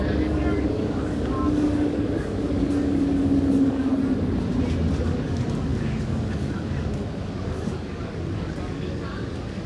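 Bus interior while under way: steady engine and road rumble with a hum that sinks slightly in pitch about halfway through, and passengers' voices faintly in the background.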